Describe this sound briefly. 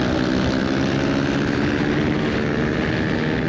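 KTM single-cylinder motorcycle engine running hard, a loud, steady engine note that holds without much change in pitch.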